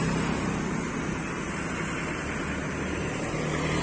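Steady rush of wind and road noise from moving along a road, with a low engine hum underneath.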